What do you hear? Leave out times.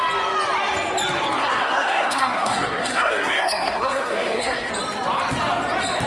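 Echoing sound of a basketball game in a gymnasium: players and spectators calling out over one another, with a basketball dribbled on the hardwood floor.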